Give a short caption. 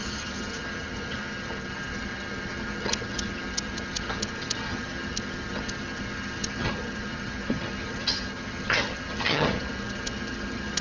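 Steady electrical hum made of several fixed tones.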